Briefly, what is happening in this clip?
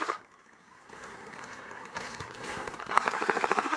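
Airsoft electric rifle firing on full auto: a rapid, even rattle with a buzzing whine from the gearbox cycling. It comes in three long bursts.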